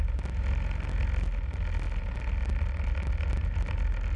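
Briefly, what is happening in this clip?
Snowmobile engine running under way, with a heavy low rumble.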